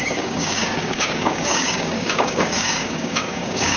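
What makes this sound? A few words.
band saw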